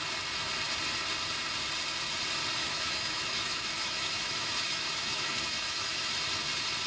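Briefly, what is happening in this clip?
Yellow Tropic Bengal BF1 flare burning with a steady, loud rushing hiss.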